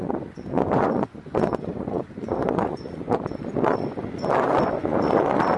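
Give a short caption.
Heavy wind buffeting the microphone of a moving camera.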